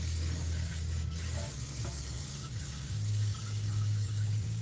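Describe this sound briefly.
Aerosol brake cleaner hissing out through its thin extension straw onto oily transmission harness connectors, washing the oil off them.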